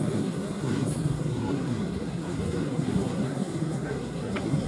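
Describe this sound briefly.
Cars of an intermodal freight train rolling steadily past: a continuous rumble of steel wheels on rail, with high-pitched wheel noise coming and going.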